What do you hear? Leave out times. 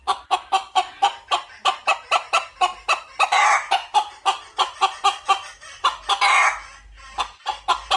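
Red junglefowl rooster calling in repeated bursts of rapid clucking notes separated by short pauses.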